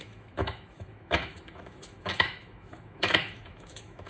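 Deck of tarot cards being shuffled by hand: about six sharp slaps and taps of the cards, spaced unevenly.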